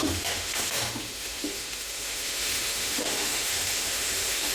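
Spice-coated padhin fish pieces shallow-frying in oil in a pan, a steady sizzle. A few sharp knocks of cookware in the first second.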